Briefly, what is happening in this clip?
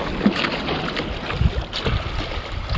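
A hooked bluefish thrashing and splashing at the surface of shallow water, with wind buffeting the microphone as a low rumble.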